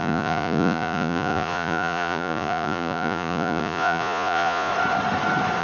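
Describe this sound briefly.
DE15 diesel locomotive rumbling at idle while standing at the station, its low sound swelling and easing irregularly. A steady, evenly pulsing warning tone sounds over it.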